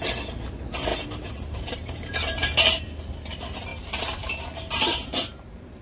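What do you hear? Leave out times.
Light clinks and taps of stainless steel bowls and a metal pour-over coffee dripper being handled on a table, with soft rustling of a paper coffee filter. The sounds come as a few separate short knocks, some ringing briefly.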